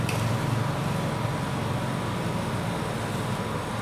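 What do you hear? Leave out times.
Metal spatulas scraping and tapping on a frosted ice-cream cold plate as Oreo ice cream is spread thin, with scattered sharp clicks over a steady low hum.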